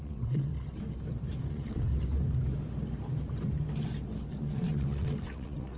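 Wind rumbling on the microphone aboard a small fishing boat, with water washing against the hull and a few light knocks.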